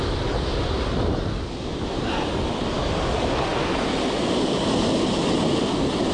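Rough surf breaking and washing over reef rocks, a steady roar of white water, with wind buffeting the microphone.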